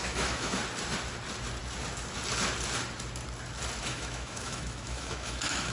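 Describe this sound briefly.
Metallized foil balloon film crinkling and rustling as it is handled, with a few sharper crackles.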